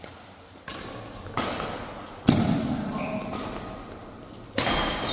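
Badminton rally: sharp racket strikes on the shuttlecock and thudding footfalls on the court, about one every second or so and echoing in the hall. The loudest is a heavy thud about two and a half seconds in.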